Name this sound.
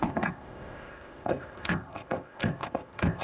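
hand tools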